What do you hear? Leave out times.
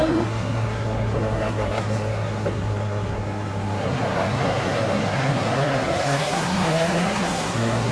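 Sports car engines: first one engine held at steady, slowly climbing revs.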